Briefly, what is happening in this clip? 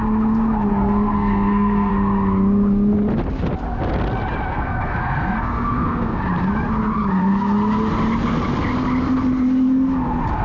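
Infiniti G35's 3.5-litre VQ V6 revving up and down through a drift run, heard from inside the cabin, with the tires squealing and skidding throughout.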